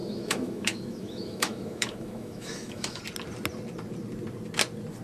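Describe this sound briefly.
Sharp, irregular clicks, about ten of them, as a canal shore-power bollard's trip switch and socket are worked to restore a supply that keeps tripping, over a steady low hum.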